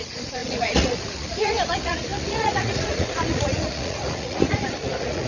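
Voices of passers-by talking, none of it close or clear enough to make out. Two brief thumps come through, one about half a second in and one near the end.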